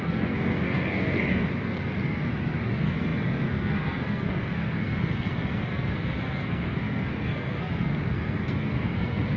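Steady outdoor background rumble: a low, even noise with a hiss above it and no single event standing out.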